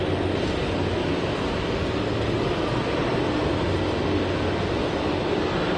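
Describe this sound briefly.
Steady din of a busy exhibition hall: an even wash of background noise over a low, constant hum.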